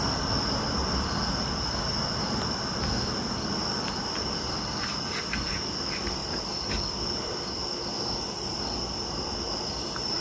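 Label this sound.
cat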